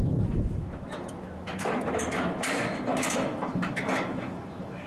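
Short shouts and sharp metallic bangs around a steel horse-racing starting gate while horses are held in the stalls, coming in a quick string from about one and a half seconds in.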